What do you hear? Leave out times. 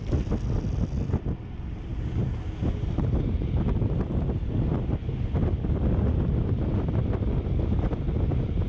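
Heavy wind buffeting on an action camera's microphone as a mountain bike descends a paved road at speed.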